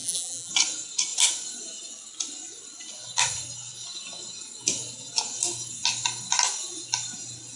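A Ganzo D727M folding knife being handled: about a dozen sharp clicks, scattered unevenly, the strongest near one and a half seconds and three and a half seconds in.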